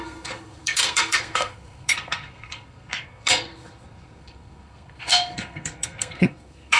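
Metal tools and hardware clinking and tapping against the steel wheel brackets of an air compressor tank during assembly. The clinks come in irregular short clusters, each ringing briefly.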